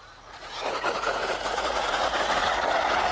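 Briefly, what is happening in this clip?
RC rock crawler's electric drivetrain whirring as it climbs, tyres scrabbling and scraping over loose dirt and rock.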